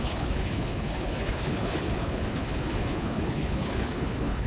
Сквер им. Стальского, Махачкала, Респ. Дагестан, Россия - Caspian Sea
Beach "Moon Coast"